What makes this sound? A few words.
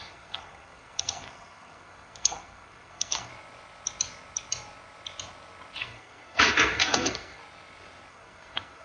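computer mouse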